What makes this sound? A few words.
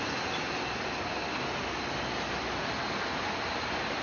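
traffic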